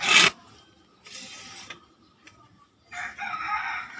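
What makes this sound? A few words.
rooster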